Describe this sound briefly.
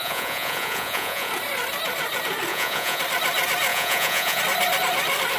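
The motor of a small rail vehicle running steadily as it pushes a homemade plow through wet snow.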